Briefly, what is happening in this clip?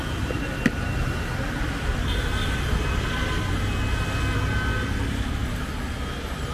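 Steady low rumble of city street traffic.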